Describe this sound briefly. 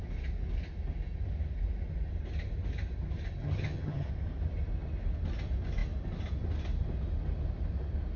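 Steady low rumble with scattered light clicks and knocks, heard from inside a car rolling on a dirt road while a string of hopper cars moves along the tracks nearby.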